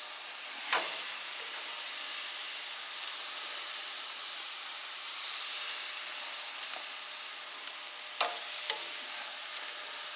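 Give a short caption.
Marinated lamb steaks and chops sizzling on a preheated gas grill's grates, a steady hiss, broken now and then by sharp clicks and knocks as more pieces are laid on with tongs.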